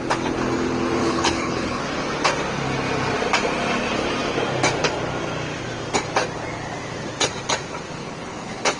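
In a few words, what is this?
pickaxe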